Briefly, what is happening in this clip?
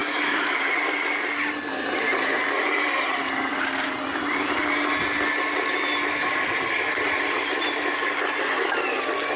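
Whine of a Hidromek H4 500 Metalhobi RC hydraulic excavator's pump and electric motors, with a Carson Liebherr LR 634 RC dozer working beside it. The pitch rises and falls as the machines are worked, with a few sharp clicks of stones.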